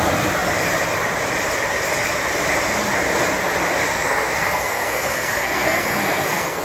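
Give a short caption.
Two coupled Class 444 Desiro electric multiple units passing through at speed.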